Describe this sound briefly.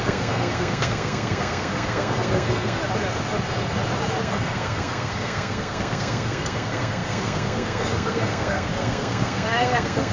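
Street traffic and wind on the open top deck of a moving city tour bus, with passengers chattering in the background.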